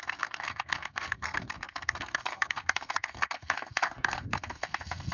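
A small group of people applauding with quick, irregular hand claps.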